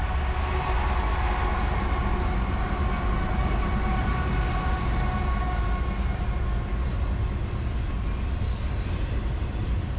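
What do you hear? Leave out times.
A heavy freight train passing close by.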